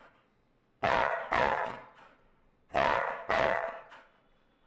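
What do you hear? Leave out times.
A yellow Labrador retriever barking.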